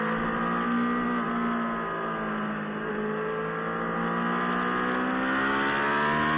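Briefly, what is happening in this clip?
Honda Fireblade inline-four engine pulling hard, recorded on board.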